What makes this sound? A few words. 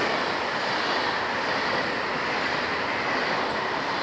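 train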